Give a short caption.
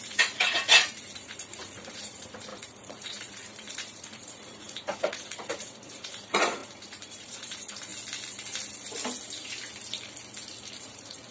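Broken cashew nuts sizzling in hot ghee in a pan: a steady frying hiss.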